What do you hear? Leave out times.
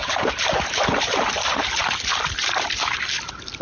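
A large dog running through shallow standing water, its legs splashing in quick, irregular strokes that grow louder as it comes closer.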